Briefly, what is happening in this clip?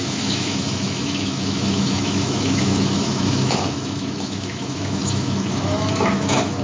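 Hot mustard oil sizzling steadily in a metal kadai as fried prawns are lifted out.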